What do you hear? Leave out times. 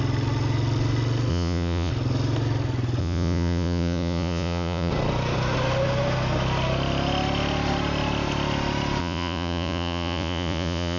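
ATV engine running under way.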